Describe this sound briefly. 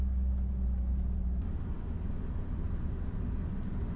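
A vehicle driving along a paved road, heard from inside the cab: a steady engine and tyre rumble.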